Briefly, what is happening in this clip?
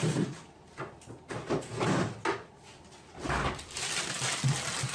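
Kitchen handling sounds.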